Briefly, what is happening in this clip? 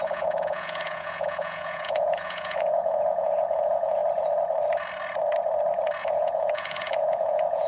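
Huina remote-control toy excavator's electric motors whining as the boom and bucket move.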